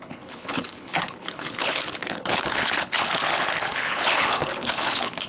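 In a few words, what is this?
plastic bag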